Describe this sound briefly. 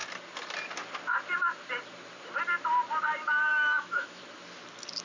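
Japanese drink vending machine's recorded voice saying "Akemashite omedetou gozaimasu" (Happy New Year).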